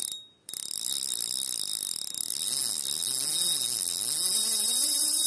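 Fishing reel's drag running as line is pulled off, a fast ratcheting buzz whose pitch rises and falls with the speed of the run. It cuts out briefly about half a second in.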